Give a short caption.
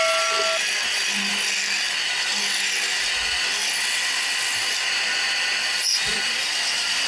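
Electric-motor-driven wood lathe running, with a hand-held chisel cutting a spinning wooden spindle.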